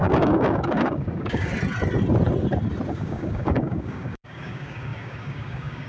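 Wind buffeting a phone microphone held near an open car window while riding at speed, loud and gusty. After a sudden cut about four seconds in, this gives way to the quieter, steady road noise of the moving car heard from inside the cabin.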